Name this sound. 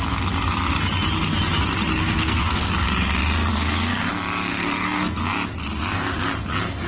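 monster truck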